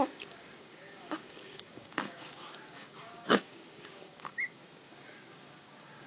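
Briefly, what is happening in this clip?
Newborn baby sucking and smacking on her fist.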